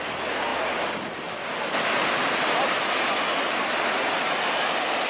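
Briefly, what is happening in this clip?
Atlantic surf breaking in a continuous rush, with wind on the microphone.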